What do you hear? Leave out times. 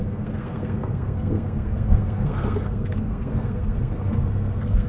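Boat engine idling with a steady low hum, over wind and water lapping against the hull.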